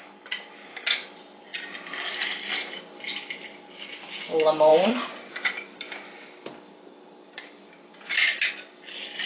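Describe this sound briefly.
Irregular kitchen clatter on a countertop: knocks, taps and scrapes as a plastic blender cup and a glass dish are handled, and the clacks of a hand-held lime squeezer being worked.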